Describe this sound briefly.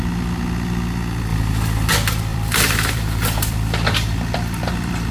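Mini excavator engine running steadily as its arm works into the trees.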